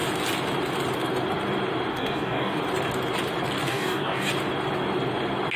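Steady rushing background noise with a faint hum, then one sharp click near the end.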